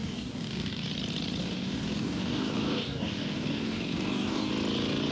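Harley-Davidson V-twin motorcycle engine accelerating, its pitch climbing, shifting up a gear about two and a half seconds in and again near the end, with wind noise over it.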